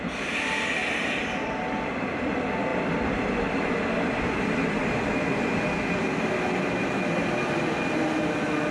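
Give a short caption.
JR 201-series electric train pulling into a station: steady wheel and running noise with a faint gliding electric whine from its armature-chopper control.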